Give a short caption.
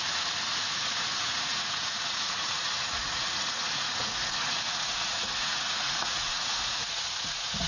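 Thinly sliced pork belly sizzling as it fries in a frying pan.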